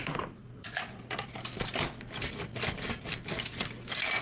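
Headway LiFePO4 cylindrical cells being pulled out of plastic cell-holder frames and set down on a stone countertop: an irregular run of clicks and clacks, the sharpest about a second in, at two seconds and near the end.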